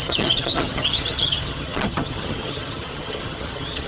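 Honeybees buzzing over an open hive, a steady hum. A few quick puffs of the bee smoker's bellows in the first second, and sharp knocks about two seconds in and just after four seconds as the hive's queen excluder is handled.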